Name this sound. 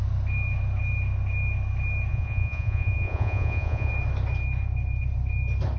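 metro train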